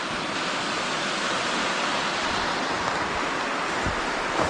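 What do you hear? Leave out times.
Steady rushing of a snowmelt mountain stream below the path.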